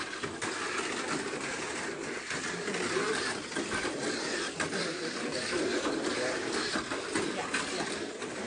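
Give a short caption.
Tamiya Mini 4WD cars running laps on a plastic slot-style track: a steady high whir of small electric motors and gears, with continual clicking and rattling as the rollers and bodies knock against the lane walls.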